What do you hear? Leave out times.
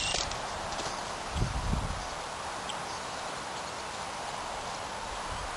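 Birds chirping.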